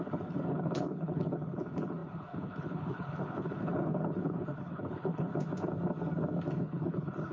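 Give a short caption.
Steady wind noise rumbling on the camcorder's microphone at the beach, with a few faint clicks.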